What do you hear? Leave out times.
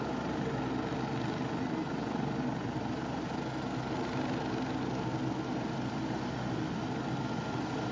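Airbus H175 twin-turbine helicopter running on the ground with its rotors turning: a steady, loud rotor and engine noise with a thin high turbine whine, unchanging throughout.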